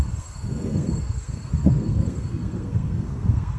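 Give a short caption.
Small radio-controlled autogyro with an electric motor taking off and flying, heard as a faint high whine over an uneven low rumble that swells and fades.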